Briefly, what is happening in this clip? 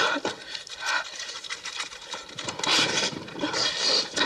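Ragged, heavy breathing and sniffing of people in heroin withdrawal, with small clicks and scratching of a tool on a hard surface.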